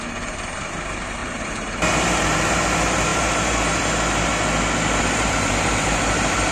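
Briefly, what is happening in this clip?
Massey Ferguson 385 tractor's diesel engine running as it works a loaded tipping trolley.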